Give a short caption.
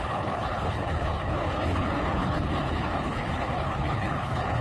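Jet engines of a Boeing 737 airliner rolling out after landing: a steady rushing roar with a faint whine.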